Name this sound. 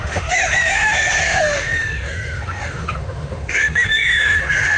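rooster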